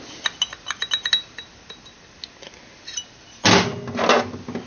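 Light metallic clicks and clinks as an outside micrometer is worked on a piston, then one loud thunk about three and a half seconds in.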